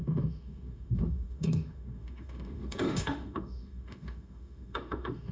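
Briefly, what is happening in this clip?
Irregular metal clicks and knocks of hand-tool work as a wiper arm puller is fitted onto a wiper arm's spline stud and set up to pull it.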